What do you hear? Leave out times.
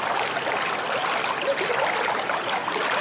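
Small waterfall splashing and trickling steadily, a continuous rush of falling water without pauses.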